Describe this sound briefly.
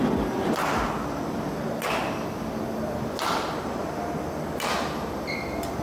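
Badminton rackets striking shuttlecocks over and over in a multi-shuttle drill: sharp hits with a short echo.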